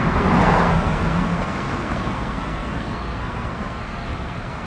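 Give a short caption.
A car passing by.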